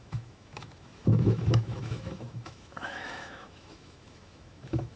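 Thin laser-cut plywood model-kit sheets being handled on a table: light clicks and taps, with two louder scuffing shuffles as the sheets are shifted and one is lifted.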